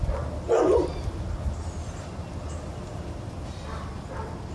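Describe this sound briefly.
A puppy barking.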